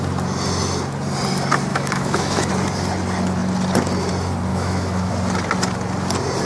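Steady low mechanical hum, like a motor running, with a few short sharp clicks.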